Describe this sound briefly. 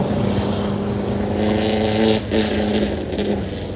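Engines of Volkswagen-powered tubular off-road buggies racing, revving up and dropping back as the buggies accelerate and pass, so the pitch climbs and falls again and again.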